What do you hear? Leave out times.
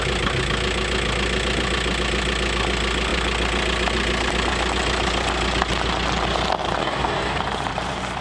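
VW T5 van's engine running steadily.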